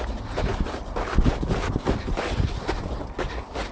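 Quick footsteps crunching in snow, about three a second, with wind buffeting the microphone.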